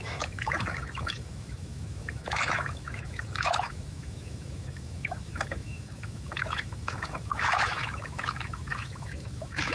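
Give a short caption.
Bare feet and hands working through shallow muddy water.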